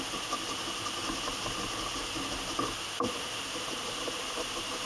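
Wool dauber dabbing and rubbing black oil dye onto a vegetable-tanned leather sheath: faint, irregular scuffs and pats, with one sharp knock about three seconds in.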